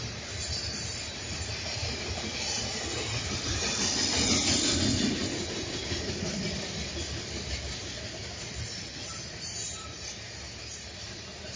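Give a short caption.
Freight cars of a passing manifest freight train, mostly tank cars, rolling by: a steady rumble of steel wheels on rail.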